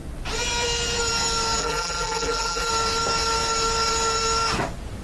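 Small AAA-battery electric screwdriver running with a steady whine, driving a screw into a model plane's aileron control horn; it starts about half a second in and stops near the end.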